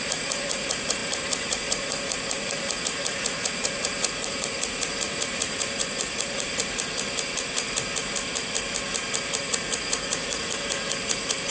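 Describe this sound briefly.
RION SG-07 sound spectrograph running as it prints.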